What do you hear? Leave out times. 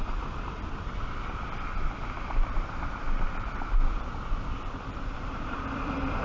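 Wind buffeting the microphone in low thumps over a steady hum of road traffic.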